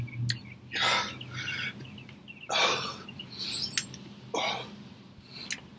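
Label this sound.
breathing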